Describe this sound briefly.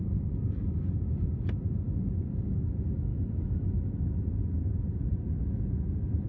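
Airbus A320neo cabin noise while the jet rolls onto the runway.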